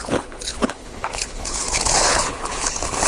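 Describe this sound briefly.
Close-miked biting and chewing of compacted shaved ice coated in passion fruit pulp: a dense, continuous run of crisp crunches and crackles.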